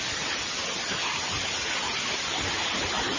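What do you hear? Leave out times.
Sandblasting gun blasting grit at a rusty steel tank with compressed air.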